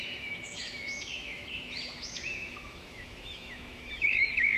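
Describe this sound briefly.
Birds chirping and twittering.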